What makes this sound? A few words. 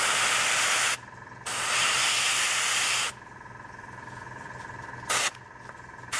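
airbrush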